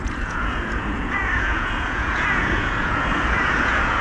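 A distant flock of waterbirds calling together, a dense chorus of many overlapping calls that grows a little louder, over a steady low rumble.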